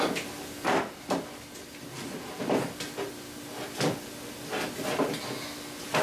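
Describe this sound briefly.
Wooden flagpole sections being handled and fitted together at a glued joint: irregular knocks and clunks.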